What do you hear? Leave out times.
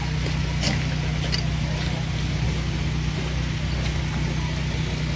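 Steady low hum of an idling engine, with a few light clicks.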